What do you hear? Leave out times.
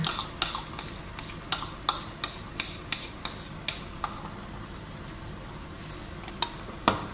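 A spoon scraping and tapping a plastic bowl to empty tomato sauce into a cooking pot.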